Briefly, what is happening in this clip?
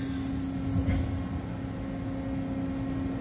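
Doosan DCM 2740 CNC bridge mill running with a steady hum as its spindle ram moves down.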